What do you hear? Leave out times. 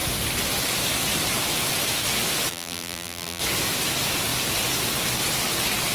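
Steady rain falling, an even hiss with no let-up.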